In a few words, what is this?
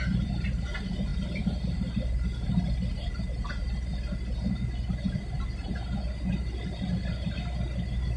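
ship engine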